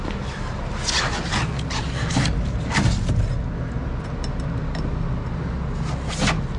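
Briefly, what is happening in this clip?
Waterlogged pour-in foam being pried and broken out of a boat's shaft alley with a hand tool.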